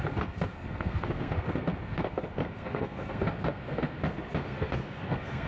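Aerial fireworks shells bursting: an irregular string of sharp bangs, several a second, over a constant low rumble.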